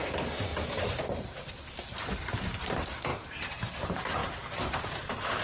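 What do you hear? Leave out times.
The Honda Civic's old felt-backed floor carpet being peeled up and dragged out of the car: irregular rustling and scraping, with several sharp knocks as it catches on the floor pan.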